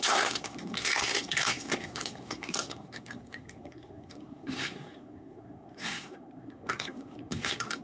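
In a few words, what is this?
card pack wrapper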